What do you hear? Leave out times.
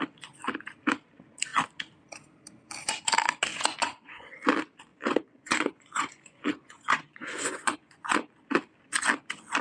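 A person biting and crunching hard clear ice, teeth cracking off and chewing chunks from a large block.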